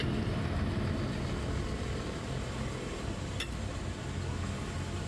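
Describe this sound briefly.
Low steady engine hum from motor traffic, its pitch shifting now and then, with a few light clinks of cutlery on plates.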